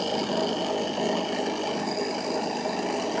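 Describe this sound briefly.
Drill press running with an end mill cutting into plastic cutting-board material: a steady motor whir over the rough, rattling noise of the cut.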